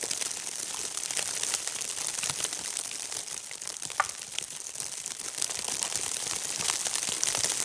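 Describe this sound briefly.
Continuous rustling and crunching as a person crawls over snow and spruce boughs into a lean-to shelter.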